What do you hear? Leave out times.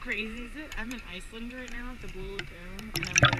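Lagoon water lapping and splashing against a camera held at the water's surface.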